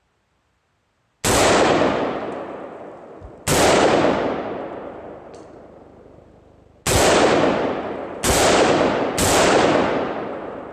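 Five shots from an AR-15-style rifle, the first about one and a half seconds in: two about two seconds apart, then three more in quicker succession near the end, each trailing off in a long echo.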